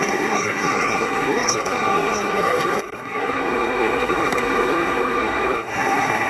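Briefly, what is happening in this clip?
Metal lathe machining a steel workpiece: a spinning disc-shaped cutter cutting slots into it.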